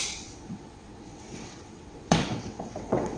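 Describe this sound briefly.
Handling sounds from a robot vacuum's plastic base station.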